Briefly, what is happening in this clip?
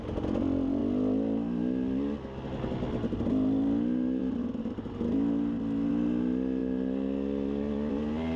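KTM 300 two-stroke dirt bike engine revving up and down continually as the throttle is opened and closed on rough trail.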